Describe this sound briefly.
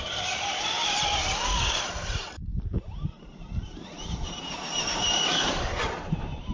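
Electric motor and gear whine of a scale RC rock-crawler truck, rising and falling in pitch with the throttle as it crawls over rocks. Low bumps and rumbles come through underneath.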